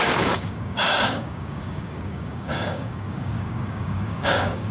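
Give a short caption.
Gasps and heavy breathing of a badly injured man.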